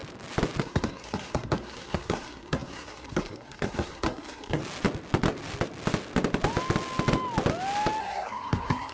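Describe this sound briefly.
Fireworks display going off in a dense, continuous barrage.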